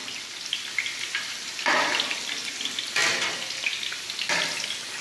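Mixed-vegetable fritters (mücver) deep-frying in hot oil in a large stainless steel pot: a steady sizzle that flares louder about five times as a perforated skimmer stirs and turns them so both sides cook.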